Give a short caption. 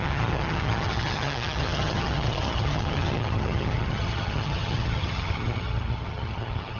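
A pack of road racing bicycles rushing past, a hiss of tyres and wind that fades as the bunch rides away. Behind them a motorcycle engine hums low and steady.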